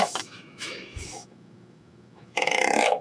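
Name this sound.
control knob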